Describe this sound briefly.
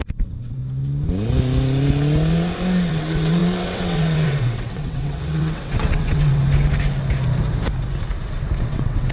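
Off-road SUV engines running and revving.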